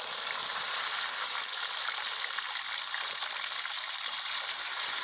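Hot oil in a wok sizzling as whole fish deep-fry in it: a loud, steady hiss with small crackles.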